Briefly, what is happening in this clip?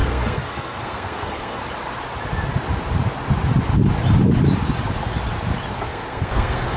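Small songbirds chirping and twittering in short, scattered calls, over a low background rumble and a few dull thumps.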